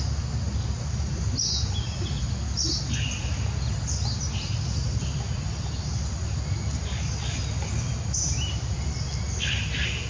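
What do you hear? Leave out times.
Short, high-pitched animal chirps, a dozen or so scattered irregularly, over a steady low rumble.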